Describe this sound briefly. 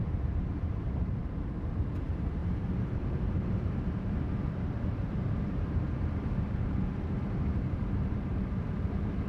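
Car driving along a paved road: a steady low rumble of tyres on asphalt and engine, picked up by a microphone outside the car.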